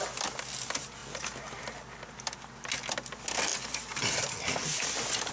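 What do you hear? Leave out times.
Plastic wiring connectors and a cloth-wrapped harness clicking and rattling as they are handled and unplugged from the back of a car stereo. Irregular clicks and small rattles.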